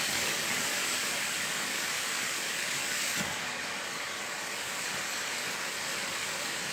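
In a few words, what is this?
fountain firework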